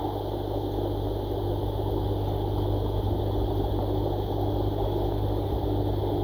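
Steady underwater ambience of a koi pond: a low hum with a rushing of moving water, picked up by a submerged camera.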